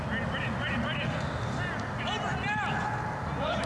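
Rugby players shouting and calling across the pitch: a scatter of short, distant shouts with no clear words, over steady outdoor background noise. A single sharp knock sounds just after the start.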